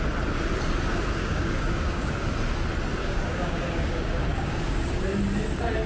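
Steady city street ambience: a low rumble of traffic with indistinct voices of people nearby.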